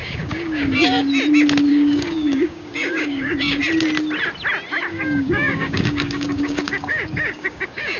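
Male greater prairie chickens calling: a low, steady booming drone in two long stretches, with many quick cackles and whoops over it from the two males fighting.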